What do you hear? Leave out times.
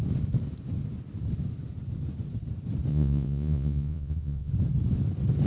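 Wind buffeting the microphone: a loud, low rumbling that swells and drops in gusts.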